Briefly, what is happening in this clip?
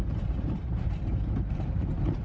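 A vehicle driving at road speed, its engine and road noise running steadily and loud.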